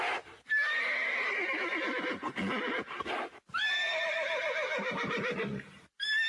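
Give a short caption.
Horses neighing.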